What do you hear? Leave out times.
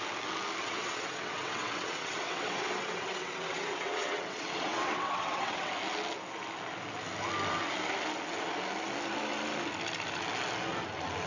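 Several demolition derby cars' engines revving and running hard together, rising and falling in pitch, with a few short bangs of cars crashing into one another.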